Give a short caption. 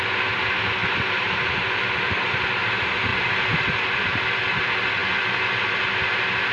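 Old metal lathe running steadily, its motor and gear train making an even mechanical drone with a few steady whines, as a steel shaft spins between centres.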